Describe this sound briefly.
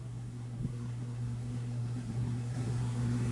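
A steady low mechanical hum that grows gradually louder.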